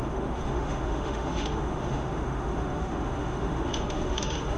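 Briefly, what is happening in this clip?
Steady cabin noise of an Airbus A330-300 in flight: the even rush of airflow and engine drone, strongest in the low range, with faint light clicks now and then.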